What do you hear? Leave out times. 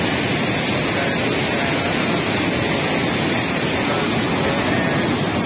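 Floodwater pouring through a dam's open spillway gates: a loud, steady rush of falling water and spray.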